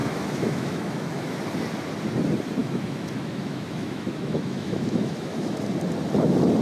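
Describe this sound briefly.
Strong wind buffeting the microphone in uneven gusts, over the steady wash of surf on the beach.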